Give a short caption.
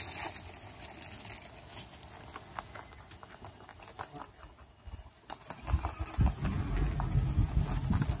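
Dwarf rabbits crunching and nibbling cabbage leaves: a dense run of small crisp crunches, clicks and rustles.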